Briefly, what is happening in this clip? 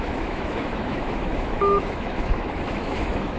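Fast-flowing river current rushing and splashing over stones, a steady sound with no let-up.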